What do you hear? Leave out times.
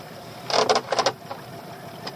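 Crab pot hauled by hand out of the sea over the side of a small boat: splashing and water running off the pot, with knocks against the hull.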